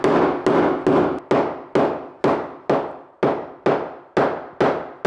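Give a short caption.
Hammer tapping rapidly on a hard floor to knock off crusted residue.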